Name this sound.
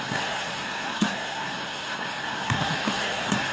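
computer mouse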